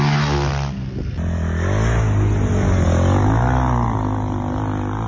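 Off-road dirt bike engines. The first runs at a steady pitch. After a cut about one and a half seconds in, another revs up and down as its rear wheel spins in sand.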